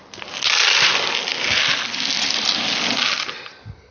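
Dry cat kibble being poured from a container into a bowl: a rattling rush of pellets that starts about a second in, is loudest at first, and tapers off near the end.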